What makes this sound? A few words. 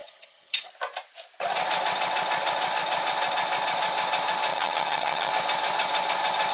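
sewing machine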